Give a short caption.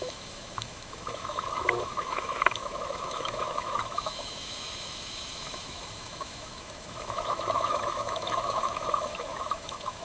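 Scuba diver breathing through a regulator underwater.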